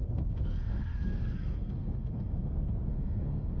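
Steady wind buffeting the microphone, a heavy low rumble throughout. A faint, thin, high whine rises over it from about half a second in and lasts a little over a second.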